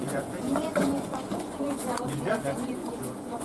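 Ostrich chicks giving soft, low cooing calls, with a sharp knock about half a second in.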